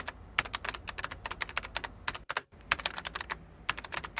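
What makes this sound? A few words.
clicks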